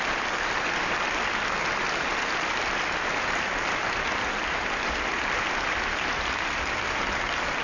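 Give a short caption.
Audience applauding.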